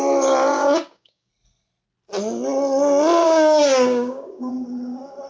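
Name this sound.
vocal imitation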